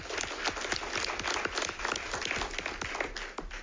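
Audience applauding: many people clapping together, thinning out and dying away near the end.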